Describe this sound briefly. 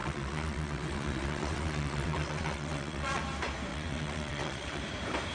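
Czech-built D12E diesel locomotive's engine running as it hauls a passenger train slowly past.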